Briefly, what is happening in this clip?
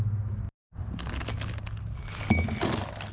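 Steel bolts and washers clinking and rattling together as a bag of mounting hardware is handled and tipped into a cardboard box.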